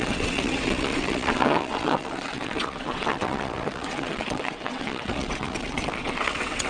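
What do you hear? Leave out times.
Kona Process 134 full-suspension mountain bike ridden along a dirt trail: tyres rolling over dirt and stones, with chain and frame rattling and frequent sharp clicks over bumps. Wind rumbles on the microphone underneath.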